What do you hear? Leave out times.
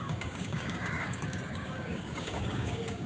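House crows feeding in a flock, giving a few short harsh caws now and then, with scattered short clicks over a steady outdoor background.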